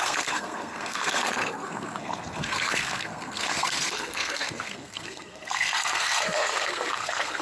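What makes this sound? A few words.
wading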